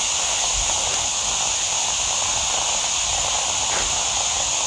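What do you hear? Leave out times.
Chopped mushrooms, peppers and onion sizzling gently in oil in a frying pan: a steady, faint high hiss.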